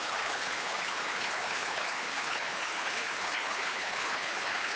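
A large seated audience applauding steadily, a dense even clatter of many hands.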